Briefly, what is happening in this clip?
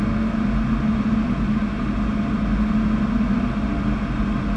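Cockpit noise of a Cessna Citation CJ3+ business jet, with its two Williams FJ44 turbofans, on final approach: a steady rush of airflow and engine noise over a low hum.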